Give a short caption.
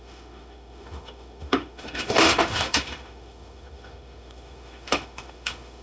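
Scattered rustles, scratches and light knocks of a small curly-coated dog moving about and pawing on a quilted bed blanket.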